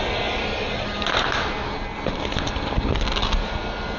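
Cast vinyl wrap film crinkling and crackling as it is stretched and pulled by hand over a panel, in a short cluster about a second in and again in a longer run through the middle, over the steady blowing hiss of a heat gun.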